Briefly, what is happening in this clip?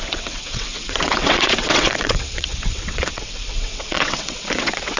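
Large plastic sack of shelled corn feed, about 50 lb, crinkling and rustling as it is lifted and turned, with the corn shifting inside, in several bursts.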